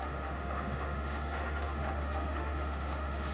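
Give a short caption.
Komatsu D41E crawler bulldozer running steadily with a low diesel drone while pushing and spreading gravel, with faint clinks scattered through it.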